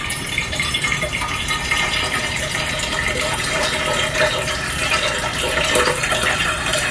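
Cold brew coffee poured in a steady stream from a pitcher into the narrow opening of a Royal Brew nitro cold brew mini keg, filling it.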